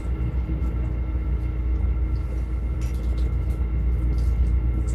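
Steady low mechanical hum with a few faint steady tones above it, and faint small crackles of balut eggshell being peeled by hand.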